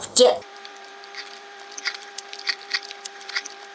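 A rhythmic run of repeated voice sounds breaks off about half a second in. After it come faint, scattered clicks and soft scrapes of a small plastic spoon working in a plastic cup of almond jelly, over a faint steady hum.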